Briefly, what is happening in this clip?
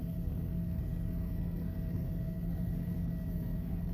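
Helicopter in flight heard from inside the cabin: a loud, steady drone of engine and rotors with a constant low hum and a fainter higher tone over it.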